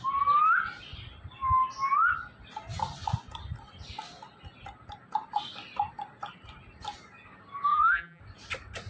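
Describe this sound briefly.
A person whistling short rising notes, five upward glides, to a ringneck parakeet.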